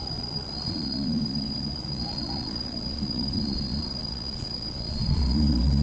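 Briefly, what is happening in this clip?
Insect shrilling steadily at a high pitch.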